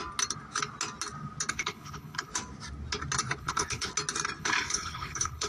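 Ratcheting box-end wrench clicking in quick, irregular runs as it turns the bleeder screw on a diesel engine's fuel filter, opening it to bleed air out of the fuel line.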